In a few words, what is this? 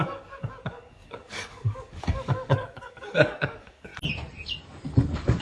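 cat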